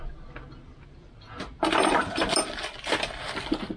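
Small steel parts, nuts and a spanner, clinking and rattling together as they are handled, starting about one and a half seconds in and lasting about two seconds.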